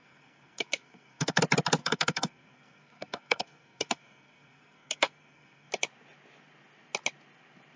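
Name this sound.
computer mouse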